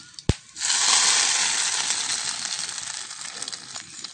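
Tempering of mustard seeds, dry red chillies and curry leaves in hot oil in a frying pan: a sharp click, then a loud sizzle breaks out about a second in and slowly dies down.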